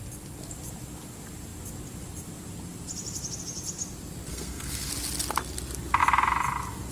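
A great spotted woodpecker drums once near the end: a short, very fast roll of strikes on wood lasting well under a second, the loudest sound here. Before it, small birds call, a brief chirp at the start and a high rapid trill around the middle.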